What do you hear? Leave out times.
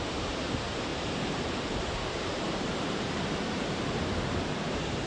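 Wahkeena Falls pouring onto rocks close by: a steady, even rush of falling water.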